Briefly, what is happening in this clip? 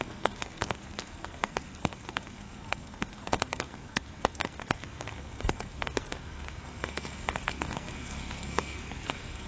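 Drizzle falling on leaves and vegetation: a steady hiss with many small drip ticks scattered through it.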